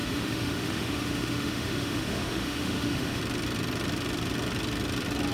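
Cinema projector running steadily in the projection booth: a constant mechanical whirr and fan noise with a steady hum.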